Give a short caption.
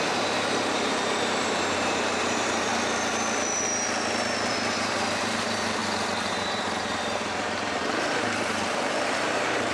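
Yamaha Grizzly 450 quad bike engine running steadily.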